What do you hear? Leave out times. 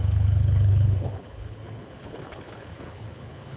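Road traffic heard while riding among cars.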